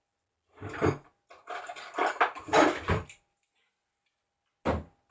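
Spice jars and bottles clattering as a kitchen cabinet is rummaged through for seasonings, with one sharp knock near the end.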